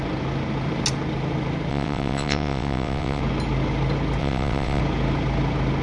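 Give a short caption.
Tractor engine idling steadily.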